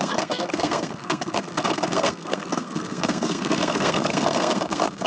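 Bicycle being ridden: a loud steady rush with many small knocks and rattles.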